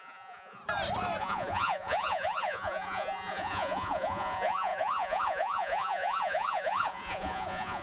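Police siren sounding a fast yelp that starts about a second in, its pitch sweeping up and down several times a second, with a few slower sweeps in the middle. Near the end it winds down in a long falling tone, over the low rumble of crowd and traffic.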